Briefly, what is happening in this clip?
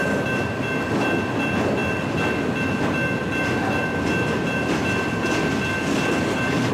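Loaded railroad flatcars rolling past at steady speed, a continuous rumble of steel wheels on the rails with a few sharp clacks. Two steady high tones ring over it throughout, from the grade-crossing warning bell.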